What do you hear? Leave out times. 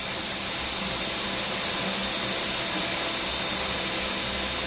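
Cordless drill running steadily as it bores an exhaust port through an aluminium 4R44E transmission valve body, using a bit that is not sharp enough.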